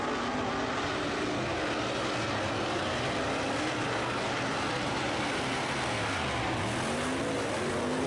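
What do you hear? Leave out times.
Dirt-track modified race car engine running hard around the oval.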